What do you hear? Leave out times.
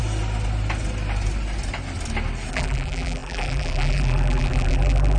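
JCB 3DX backhoe loader's diesel engine working, its note rising under load and easing back several times as the machine drives and lifts its bucket, with scattered light clicks and rattles.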